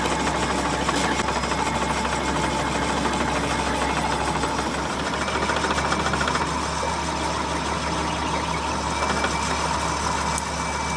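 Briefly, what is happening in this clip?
Metal lathe running and turning a metal workpiece, the cutting tool shaving it: a steady machine hum and cutting noise with a constant whine.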